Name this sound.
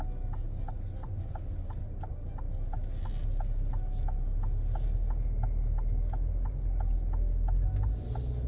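turn signal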